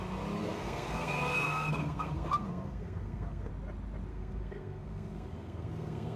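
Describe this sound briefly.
Car horns sounding in a string of about six short honks, heard from inside a moving car over its engine and road noise.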